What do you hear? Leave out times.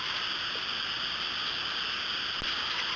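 Steady background hiss from a trail camera at night.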